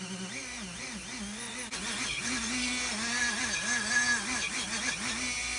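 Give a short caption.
Handheld rotary tool spinning a small wheel against the cast-iron frog of a Stanley No. 5 hand plane, cleaning the metal.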